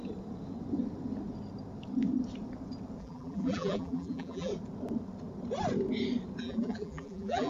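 Adidas sports duffel bag being worked open by hand: its zipper tugged and the fabric rustling and scraping in short, scattered sounds.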